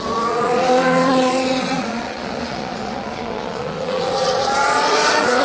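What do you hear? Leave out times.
Formula 1 cars' turbocharged V6 engines accelerating past, their pitch climbing as they pull away. They pass in two swells.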